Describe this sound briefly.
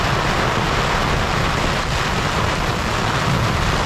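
Strong wind buffeting and hail drumming on a Fjallraven Abisko Lite 2 tent, heard from inside.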